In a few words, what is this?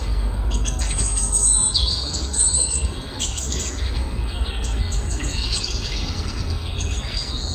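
songbird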